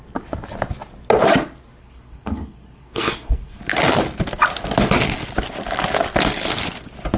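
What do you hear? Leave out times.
Plastic shrink wrap being torn and crinkled off a 2021 Donruss Football mega box of trading cards.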